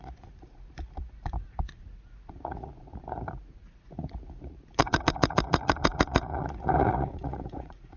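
Paintball marker firing a rapid string of about a dozen sharp shots, roughly eight a second, for a second and a half midway through, then a short burst of three or four more shots near the end.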